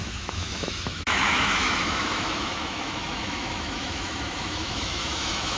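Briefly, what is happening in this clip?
Boots crunching through fresh snow in a steady walking rhythm.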